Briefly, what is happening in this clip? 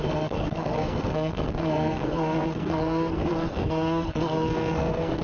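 A KTM supermoto's single-cylinder engine heard from on board, pulling hard and held at high revs.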